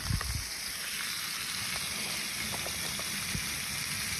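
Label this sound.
frying pan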